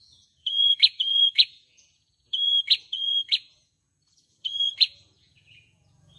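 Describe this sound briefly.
Prenjak singing: short, steady, high whistled notes, each ending in a sharp click. They come mostly in pairs, about four groups with pauses between them.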